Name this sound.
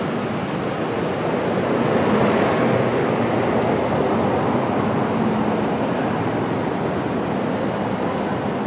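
city ambience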